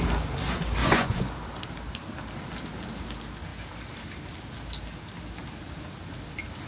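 Cats eating from bowls: faint chewing and small scattered clicks of food, after a couple of soft knocks in the first second or so.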